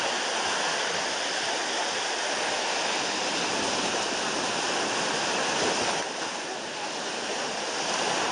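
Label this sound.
waves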